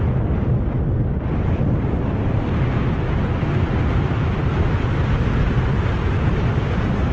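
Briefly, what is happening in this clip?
Wind rushing over and buffeting a microphone moving fast downhill, a steady low rumble mixed with the hiss of sliding over packed snow.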